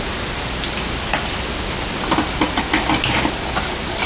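Aluminium tea kettle at the boil on an alcohol burner: a steady low hiss, with a scatter of light clicks and taps in the second half.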